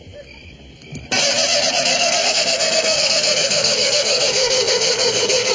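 A sudden, loud, continuous rushing noise from the car, starting about a second in, with a slowly falling pitch.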